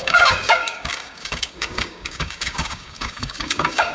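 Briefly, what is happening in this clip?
Trials bike hopping over rocks.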